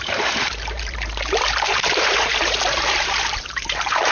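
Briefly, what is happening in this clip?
Muddy pond water splashing and trickling, with irregular sloshing and splashes, as in hauling fish from a drained mud pond.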